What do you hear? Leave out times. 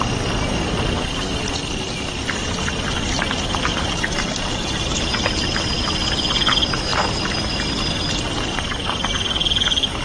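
Night insects calling.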